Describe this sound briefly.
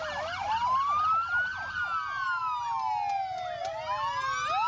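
Several emergency-vehicle sirens sounding at once from passing police cars and fire trucks: overlapping rising and falling wails.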